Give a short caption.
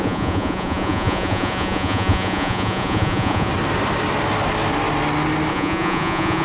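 Snowmobile engine running at speed over a rushing noise of wind and snow.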